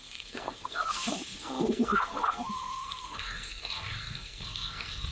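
Domestic chickens clucking and calling, a cluster of short calls about one and a half seconds in and a longer held call just after. A goose starts honking right at the end.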